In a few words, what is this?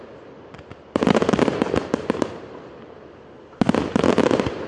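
fireworks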